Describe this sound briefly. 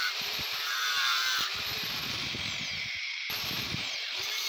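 Angle grinder running with a thin cut-off disc, cutting into the steel side of an AKM magazine: a steady motor whine under the gritty hiss of the disc biting metal.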